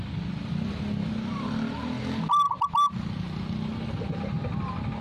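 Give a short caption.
Caged zebra dove (perkutut) cooing.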